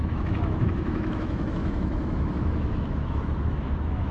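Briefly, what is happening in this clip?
Steady low rumble of vehicle engines and passing road traffic, with no distinct events.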